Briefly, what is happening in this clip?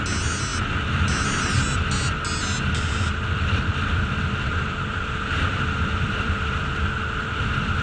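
Bajaj Pulsar RS200 motorcycle cruising at highway speed, heard as steady wind rushing over the microphone with the bike's single-cylinder engine running underneath.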